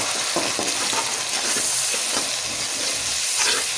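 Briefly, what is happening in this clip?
Ground spices and yogurt frying in hot ghee with browned onions, sizzling in a metal karahi.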